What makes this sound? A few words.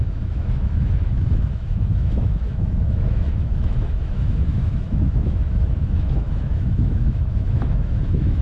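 wind noise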